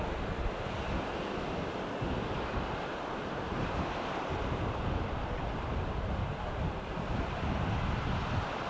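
Small surf breaking and washing onto a sandy beach as a steady rush, with wind buffeting the microphone in uneven low rumbles.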